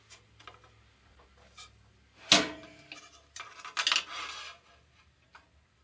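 A metal part knocking against the bandsaw's metal table with a single ringing clank about two and a half seconds in, then metal scraping and clattering on the table for a second or so, with a few lighter taps around it.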